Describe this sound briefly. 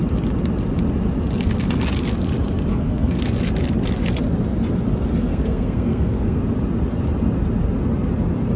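Steady low rumble of an Airbus A380's passenger cabin in cruise.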